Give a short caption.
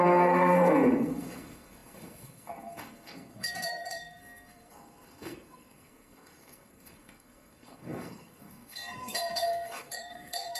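Hungry cattle mooing.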